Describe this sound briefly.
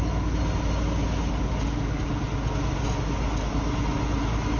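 Peterbilt 389 truck's diesel engine running steadily as the truck drives, heard from inside the cab as an unchanging low drone.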